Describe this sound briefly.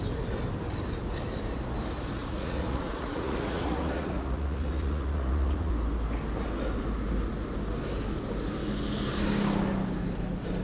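Steady wind and road noise from a bicycle ride along a city street, with car traffic running alongside.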